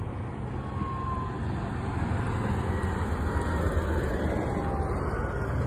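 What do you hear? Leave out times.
A motor vehicle passing on the road.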